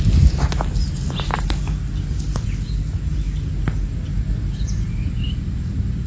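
Light rustling and soft steps in grass during the first couple of seconds, over a steady low outdoor rumble, with a few faint bird chirps around the middle.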